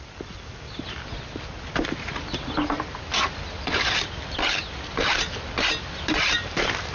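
Scattered knocks and scrapes from handwork at a metal drum of sieved loam being mixed into clay mortar. They start about two seconds in and come irregularly, one or two a second.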